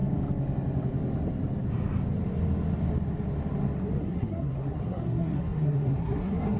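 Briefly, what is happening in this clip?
Mercedes-Benz Citaro O530 city bus's OM906hLA six-cylinder diesel engine running under way, heard from inside the bus.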